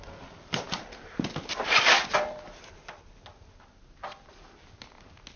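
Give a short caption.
Hilmor Pocket Brake hand tool pressed and pushed along a line on a galvanized steel sheet lying on cardboard, creasing a cross brake. Scattered clicks and scrapes of the metal and tool.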